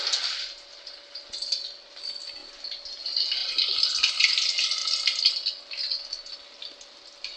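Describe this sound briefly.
Vada batter frying in hot oil in a kadai, sizzling and crackling, swelling in two loud stretches as pieces go in, with splashing and dripping as a wet hand dips in a bowl of water.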